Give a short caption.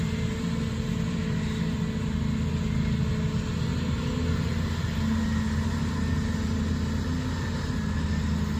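Steady diesel engine drone from a Volvo crawler excavator working beside a ten-wheel dump truck idling as it is loaded.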